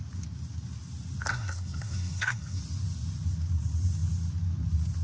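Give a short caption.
Cabin noise inside a BYD Seal electric sedan driving at low speed on a wet track.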